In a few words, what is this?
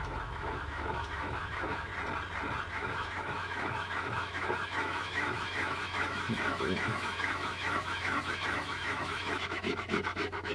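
pencil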